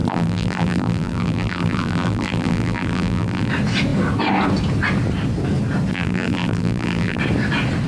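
Pug and shar pei puppies play-wrestling: short, faint breathy dog noises and scuffles in brief bursts, the loudest about halfway through, over a faint steady hum.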